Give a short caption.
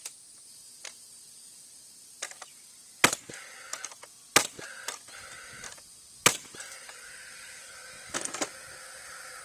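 Scattered wooden knocks and clacks of lumber boards being handled and set against one another.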